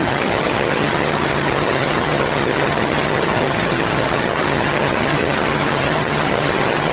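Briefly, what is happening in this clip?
Small rocky stream rushing steadily over stones and little cascades.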